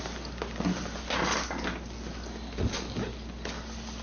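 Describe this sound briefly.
Handling noises of a large doll being moved and settled into a chair: scattered rustles and small knocks, with a steady low hum underneath.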